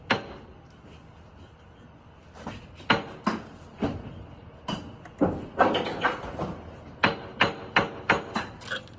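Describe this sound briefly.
Steel bricklayer's trowel tapping and scraping on fresh-laid brick and mortar: a run of sharp taps, some in quick clusters, with stretches of scraping in between, as the bricks are tapped down to level.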